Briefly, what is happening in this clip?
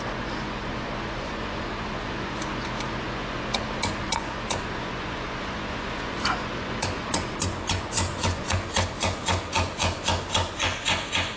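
Small hammer tapping steel plugs into the cylinder-deactivation (DOD) oil passages in the lifter valley of a GM 5.3L LT V8 block, metal on metal. A few scattered taps come first.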